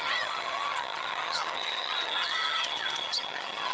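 Athletic shoes squeaking repeatedly on a sport-court floor as volleyball players move during a rally, over constant voices in a large, echoing hall.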